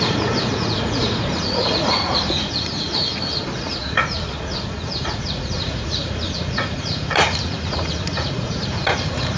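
Cleaver chopping pork on a wooden cutting board: a few sharp separate knocks, the loudest about three-quarters of the way through. Under it runs a steady series of high, quick falling chirps.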